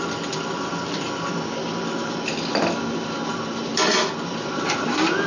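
Clicks and clinks of metal and glass as the finished glass O-ring joint is taken out of the glass lathe's four-jaw chuck, over a steady machine hum. The loudest clink comes about four seconds in.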